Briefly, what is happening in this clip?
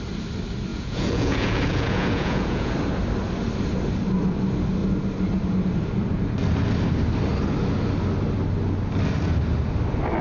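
Loud wind rumbling and buffeting the microphone over the loudspeaker soundtrack of a nighttime lagoon water show.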